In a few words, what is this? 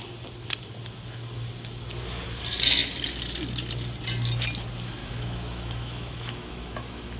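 pouring chickpeas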